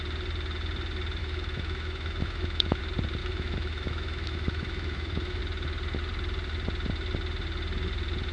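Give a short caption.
ATV engine idling steadily while stopped, with scattered faint ticks.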